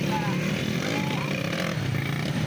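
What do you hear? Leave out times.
Dirt bike engines running and revving as they pass, the pitch rising and falling several times over a steady rumble, with crowd voices mixed in.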